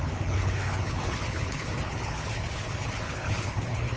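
Steady low background rumble with faint rustling of plastic bubble-wrap packaging being handled.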